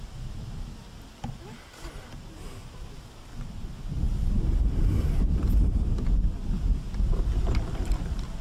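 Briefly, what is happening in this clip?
Wind buffeting the microphone.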